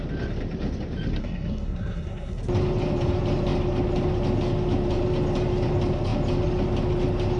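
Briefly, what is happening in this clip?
Heavy harvest machinery running with a steady rattle.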